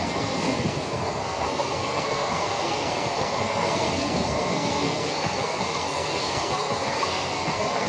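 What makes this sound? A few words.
train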